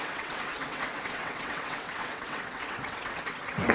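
Audience applauding, many hands clapping in a steady patter. Near the end comes a single louder, low knock.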